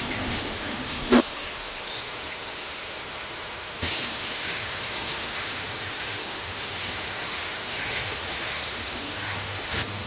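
A metal serving spoon clinks against a steel platter three times as rice is spooned onto it, the loudest clink about a second in, over steady background noise with faint bird chirps.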